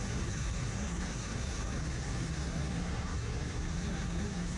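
Steady low rumble and hiss of idling engines and ground machinery on an airport apron, with a faint steady hum.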